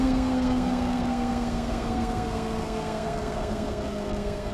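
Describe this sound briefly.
Honda CB650R's inline-four on its stock exhaust, heard from under the seat.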